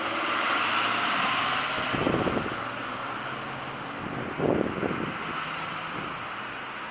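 City street traffic: vehicles running and moving through an intersection, with two short louder bursts about two and four and a half seconds in.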